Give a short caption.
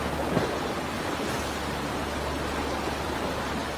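Steady rush of a river waterfall pouring in muddy flood over rock cascades.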